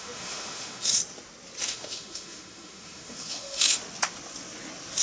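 Camera shutters clicking now and then, five short sharp clicks spread over a few seconds, in a quiet room.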